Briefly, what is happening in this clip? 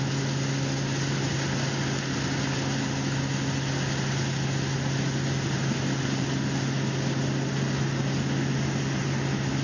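Engine of a hazelnut harvest machine running steadily at constant speed.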